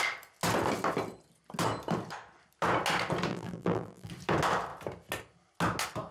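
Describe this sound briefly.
Axe and hatchet splitting firewood on chopping blocks: a string of sharp wooden chops and thunks at an irregular pace, at times coming in quick runs.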